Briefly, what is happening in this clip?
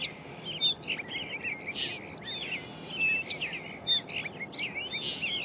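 Birds chirping and calling in quick, overlapping bursts, with a steady low hiss of background noise underneath.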